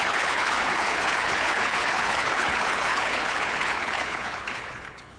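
Auditorium audience applauding after an answer, steady for about four seconds and then dying away near the end.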